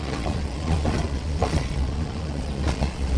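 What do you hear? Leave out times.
Train running along the track: a steady low rumble with irregular clicks and clacks of the wheels over the rails.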